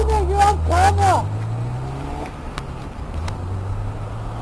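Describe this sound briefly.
A Volkswagen Golf's engine accelerating away.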